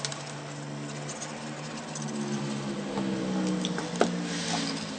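A motorcycle engine passing outside, heard faintly through an open window, growing louder to a peak about three to four seconds in and then easing off. Light clicks and rustles of glue bottle and cardstock being handled sound over it, with one sharper click about four seconds in.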